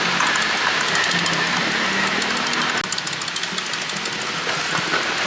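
Steady hum of street traffic, with faint light clinks of a metal spoon against glassware as a drink is stirred.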